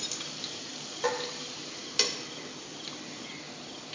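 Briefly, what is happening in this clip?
Hot oil sizzling steadily in a frying pan, with about five sharp clinks of a steel slotted spoon against the pan as fried chicken pops are lifted out.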